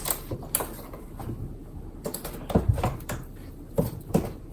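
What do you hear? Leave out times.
Irregular taps and knocks of a baby's hands patting and grabbing at a corrugated cardboard cat scratcher.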